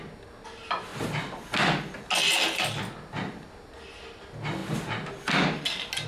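Wooden hand loom weaving: the reed beats the weft into the cloth with a sharp wooden knock twice, about one and a half and five and a half seconds in. A brief rattling clatter of the loom follows the first knock.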